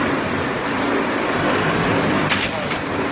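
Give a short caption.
Harvest CDP303 pallet nailing machine at work.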